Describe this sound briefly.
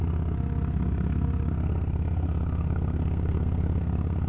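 Motorcycle engine running steadily while being ridden, a loud, even low rumble.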